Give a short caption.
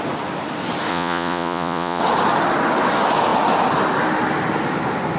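Steady rush of a flooded stream's fast brown water with wind buffeting the microphone, and road traffic swelling past and fading several times.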